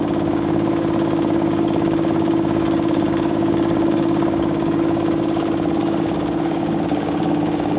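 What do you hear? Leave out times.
Old 8 hp diesel engine driving a small rice mill, running steadily with the mill's machinery in a constant hum.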